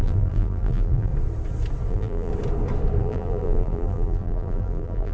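Amtrak passenger train running along the track, heard from inside the coach: a steady low rumble of wheels on rail with scattered light clicks.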